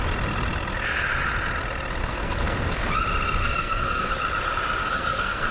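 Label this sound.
motorcycle engine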